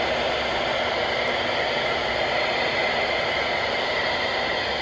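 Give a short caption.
Weather alert radio giving out steady static hiss: the NOAA Weather Radio signal has dropped out.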